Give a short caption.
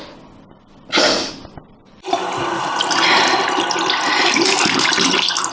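Bathroom sink tap running and splashing into the basin while someone washes her face.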